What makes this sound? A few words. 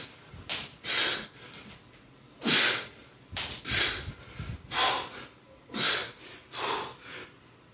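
breathing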